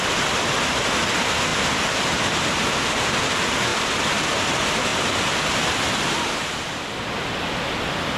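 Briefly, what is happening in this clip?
Waterfall: many streams falling down a rock face into a river below, a steady rushing hiss.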